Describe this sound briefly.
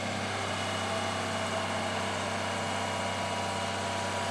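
Crane's engine running steadily as it works the hoist.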